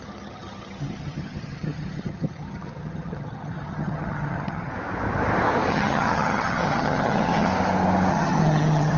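A vehicle approaching on a wet, slushy highway. Tyre hiss swells from about halfway through, and a steady engine hum joins it and peaks near the end as a ute comes past.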